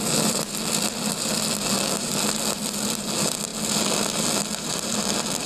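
A steady crackling hiss that cuts in abruptly and holds evenly.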